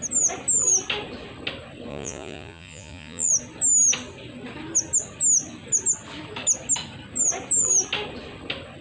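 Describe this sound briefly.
Mantenan songbird calling a rapid, irregular string of short, very high chirps, each sweeping downward, often in quick pairs or triplets, mixed with sharp clicks.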